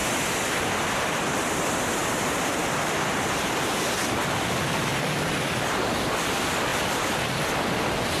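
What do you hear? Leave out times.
Steady rush of freefall wind buffeting a helmet-mounted camera's microphone, an even roar with no breaks.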